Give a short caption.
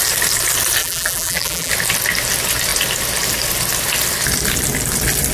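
Potato-filled corn tortilla tacos frying in hot vegetable oil in a skillet: a steady crackling sizzle with small pops, the oil bubbling around the tortillas as they crisp.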